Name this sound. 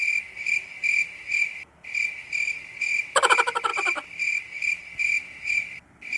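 cricket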